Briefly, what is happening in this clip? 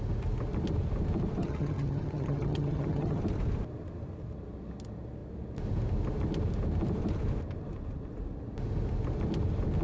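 Knocking from a car's front suspension, heard from inside the cabin as short irregular clunks over a steady low road rumble while the car pulls away and gathers speed. The owner traced the knock to the steering rack, its shaft loose inside its bushing.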